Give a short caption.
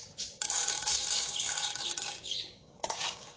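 Popcorn kernels sizzling in hot oil in an open pressure cooker, the sizzle rising and falling.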